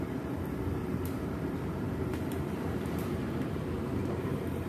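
Portable gas stove burner running with a steady, low rushing sound as its flame singes a cow's foot, with a few faint clicks.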